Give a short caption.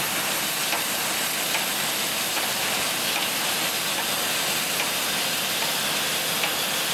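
Envelope window patching machine running at a steady pace, giving an even, high-pitched hiss-like mechanical noise with faint ticks and no change in speed.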